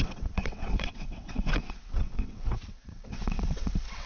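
A quick run of sharp clicks and knocks, thickest in the first two seconds, then softer rubbing: the camera being handled and carried up to a hanging dial luggage scale.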